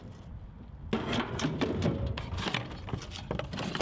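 Loose metal parts, a car jack and lug nuts, clinking and knocking as they are handled and moved about. There is a brief lull, then a run of rapid clinks starting about a second in.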